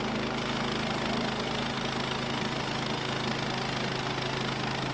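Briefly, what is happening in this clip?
Small gasoline engine of a Woodland Mills HM130 portable bandsaw mill running fast and steadily.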